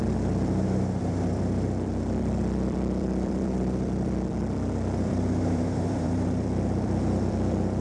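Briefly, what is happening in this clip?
Twin-engined de Havilland Dragon Rapide biplane in flight, heard from inside the cabin: the steady drone of its six-cylinder Gipsy piston engines and propellers.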